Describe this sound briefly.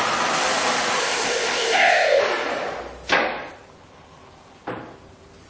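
Servo SE1640 toolroom lathe running with its spindle at about 1,250 RPM, a steady whine.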